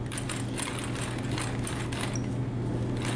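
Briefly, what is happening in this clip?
Brass hand-cranked pepper mill grinding peppercorns.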